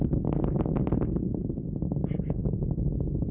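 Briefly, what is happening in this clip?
A Falcon 9 first stage's nine Merlin engines heard from miles away: a loud, steady deep rumble broken by crackles now and then.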